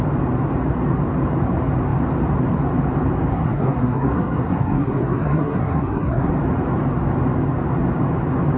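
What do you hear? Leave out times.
Steady cabin noise of a Boeing 737 MAX 8 in flight, heard from a window seat beside the engine. The CFM LEAP-1B engine drones with a low hum, under an even rush of airflow.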